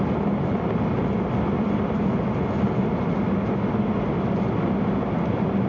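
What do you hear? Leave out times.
Cabin noise of an E5 series Shinkansen running at speed through a tunnel, heard from a window seat. It is a loud, steady rumble that never lets up, with a low hum in it.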